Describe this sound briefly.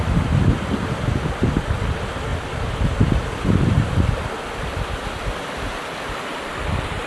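Small rocky woodland stream running and splashing over stones in a steady rush.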